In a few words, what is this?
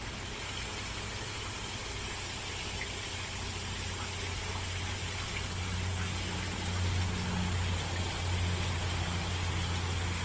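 ambient noise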